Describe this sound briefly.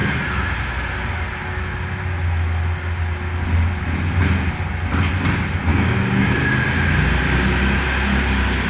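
Can-Am 1000 quad's Rotax V-twin engine running steadily as it rides through a stone tunnel, its note shifting a little now and then with the throttle, over a steady hiss of tyre and riding noise.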